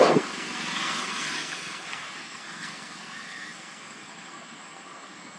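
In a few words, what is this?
vehicle engine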